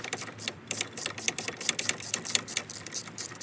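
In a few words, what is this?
ratchet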